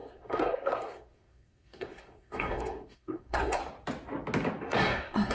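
An electric hot plate and kitchen things being moved and set down on a wooden table: a string of knocks and scrapes, the loudest a sharp knock about four and a half seconds in.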